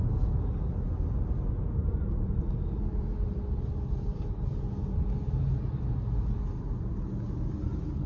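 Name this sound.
car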